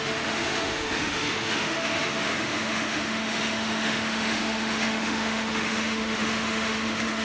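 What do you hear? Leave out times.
Fully automatic horizontal hydraulic baling press running: a loud, steady machine din from its pump motor and drive.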